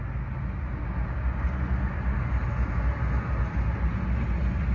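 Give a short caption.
Freight train passing close by, led by Union Pacific 7858.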